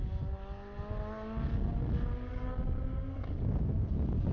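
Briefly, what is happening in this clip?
Cars' engines accelerating along the circuit, rising in pitch again and again as they pull through the gears, several cars in turn, under heavy wind buffeting on the microphone.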